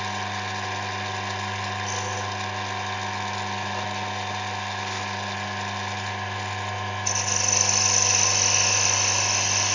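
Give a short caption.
Small wood lathe running with a steady hum while a hand tool scrapes the small spinning wooden spike.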